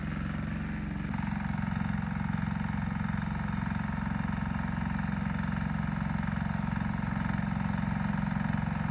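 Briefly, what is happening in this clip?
Single-cylinder-type engine of a Grillo G110 two-wheel walk-behind tractor running steadily while its rotary tiller works the soil.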